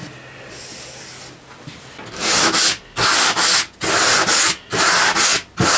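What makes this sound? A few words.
sanding block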